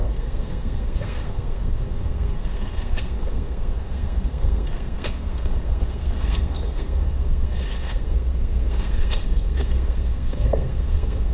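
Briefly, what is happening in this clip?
Carving knife paring small cuts in a basswood block: a run of short, faint slicing and scraping strokes.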